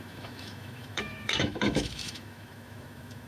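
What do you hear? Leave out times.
Metal cooking pot set down onto a folding metal pocket stove.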